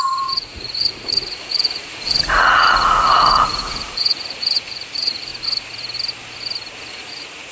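Crickets chirping steadily, about three chirps a second, as a struck chime rings out at the start. A brief rushing noise, the loudest sound here, comes in about two seconds in and lasts about a second.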